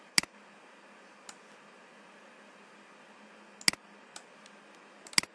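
Computer mouse clicking: three sharp single clicks, about a second in, near four seconds and again a second and a half later, with a few fainter ticks between them, over a low steady hiss.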